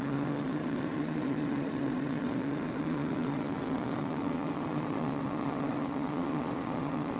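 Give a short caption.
Mack dump truck's diesel engine idling steadily with a constant hum, heard up close under the cab.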